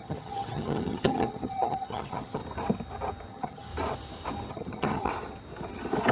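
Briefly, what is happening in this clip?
A gold metal detector's steady threshold hum.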